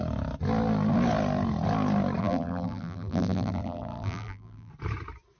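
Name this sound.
big cat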